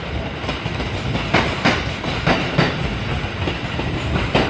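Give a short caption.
Kintetsu electric train running through the station, with a steady rumble and clusters of sharp wheel clacks as its wheelsets cross rail joints and points.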